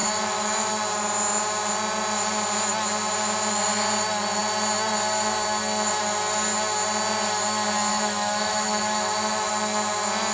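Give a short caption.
Small quadcopter drone's propellers whining steadily as it hovers and lowers in to land.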